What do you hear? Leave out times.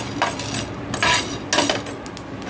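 A steel spoon scraping and clinking on a flat tawa griddle as it stirs black peppercorns and kalonji seeds being dry-roasted. The strokes come irregularly.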